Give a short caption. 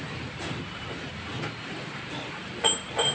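Cow being milked by hand: thin streams of milk squirt into a steel bucket already full of froth, in uneven strokes. Short high-pitched chirps sound over it.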